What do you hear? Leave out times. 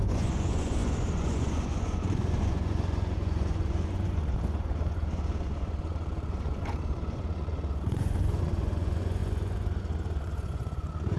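Motorcycle engine running as the bike slows off road speed.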